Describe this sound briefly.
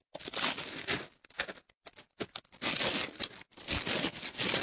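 Crisp, spice-crusted grilled fish being torn apart by hand in plastic gloves.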